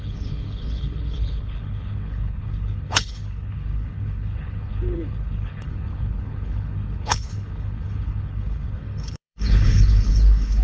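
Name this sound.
golf shot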